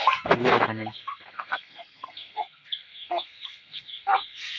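Chickens clucking in many short, scattered calls, with a louder, lower-pitched call about half a second in.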